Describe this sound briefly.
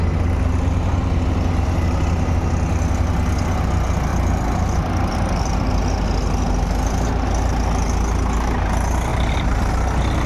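Diesel farm tractor engine running steadily under load as it hauls a heavily loaded trolley through deep mud.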